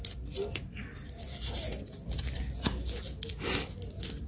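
A strip of sparkle sheet (glitter foam) being rolled round between the fingers into a flower: faint, irregular rustling and crinkling with small scratchy crackles.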